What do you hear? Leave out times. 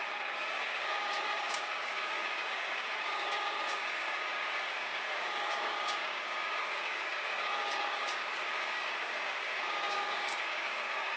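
Metal shaper running steadily, its ram stroking back and forth as the tool takes a heavy cut in a metal block.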